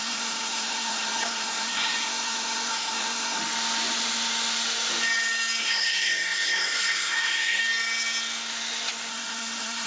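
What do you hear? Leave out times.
Accu-Systems MTH CNC horizontal machining center at work: spindle motors whine steadily while the cutters machine wood for mortise-and-tenon joints.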